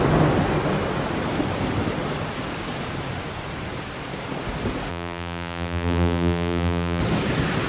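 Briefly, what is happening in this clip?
Thunderstorm with steady rain.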